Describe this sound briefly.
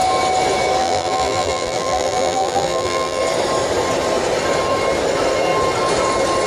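LGB G-scale model trains running on the garden layout: an even running sound of motors and wheels on the rails.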